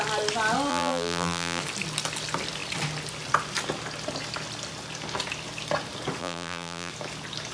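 Fish frying in hot oil in a skillet: a steady sizzle with scattered crackles and pops. A voice speaks briefly at the start.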